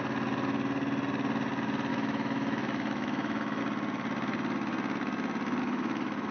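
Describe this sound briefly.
Goldoni 926 compact tractor engine running steadily under load, driving a rotary tiller through its PTO shaft as the tiller churns the soil.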